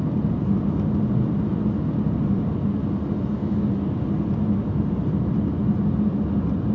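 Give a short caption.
Car driving at steady speed: continuous engine and tyre noise with a steady low drone.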